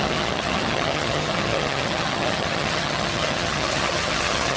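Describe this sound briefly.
Small waterfall pouring into a rock pool.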